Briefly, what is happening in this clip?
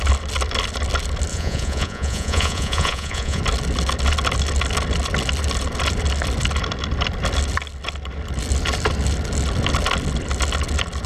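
Mountain bike riding a rough dirt and stone singletrack: tyres on loose gravel and the bike knocking and rattling over bumps, under a steady low wind rumble on the bike-mounted camera's microphone.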